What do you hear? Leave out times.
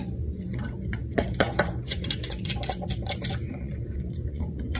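Small plastic water-filled toy being shaken and handled over a steel sink, with scattered patter and light clicks as the last drops of water are worked out of it. A steady low hum runs underneath.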